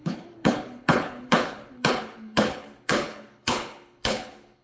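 Hammer driving a nail into the reclaimed-wood seat board of a bench, about ten evenly spaced blows at roughly two a second, each a sharp knock with a brief ring.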